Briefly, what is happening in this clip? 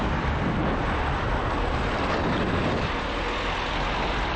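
Steady rumbling noise of a scooter ride on town roads: wind on the microphone and the wheels rolling on asphalt.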